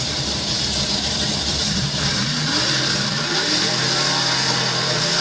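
A car engine running at a low idle, then revved up about one and a half seconds in, its pitch rising before holding steady at a higher speed.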